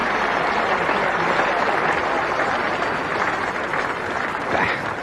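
Cricket crowd applauding a dismissed batsman as he walks off after a century, steady at first and then fading over the last couple of seconds. A single knock sounds near the end.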